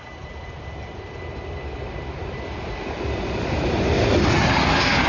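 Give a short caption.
Double-deck electric passenger train passing close by at a level crossing.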